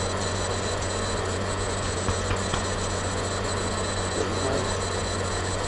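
Steady electrical hum and hiss from a laptop webcam recording, with two faint clicks about two seconds in.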